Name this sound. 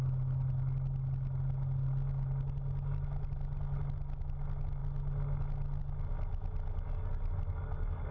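UTV engine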